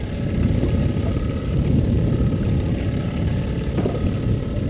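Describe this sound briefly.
Wind buffeting the microphone in uneven gusts over choppy water beside a small boat.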